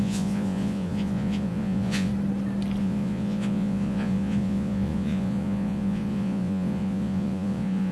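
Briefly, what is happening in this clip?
A steady low hum.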